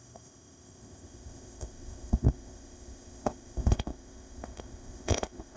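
A handful of sharp clicks and knocks, in a pair and then two short clusters, the last the loudest, over a faint steady low hum.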